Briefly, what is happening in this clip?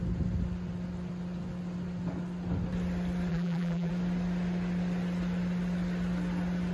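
A steady, low machine hum throughout.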